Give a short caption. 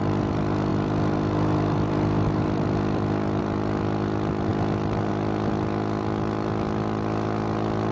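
2021 Husqvarna 701 Supermoto's single-cylinder engine, breathing through a Wings aftermarket exhaust, running steadily at road speed.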